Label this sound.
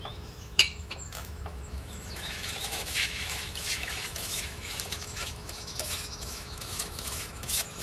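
rice pouring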